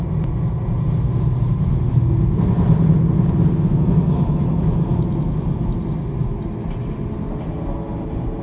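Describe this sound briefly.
Passenger train running, heard from inside the carriage.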